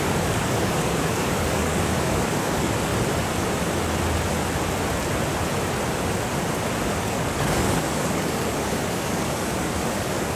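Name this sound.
rain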